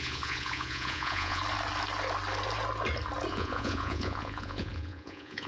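Hot cooking water and boiled Indian gooseberries (amla) poured out of a pot into a basket strainer over a vessel: a steady rush of draining water that tapers off about four and a half seconds in.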